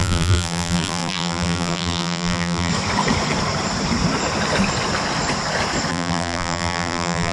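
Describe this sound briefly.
Steady, faint background of a flowing creek.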